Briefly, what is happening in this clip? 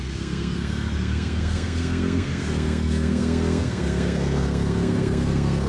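A motor vehicle driving past.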